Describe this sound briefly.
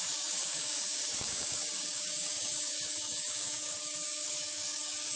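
CNC router spindle running at speed.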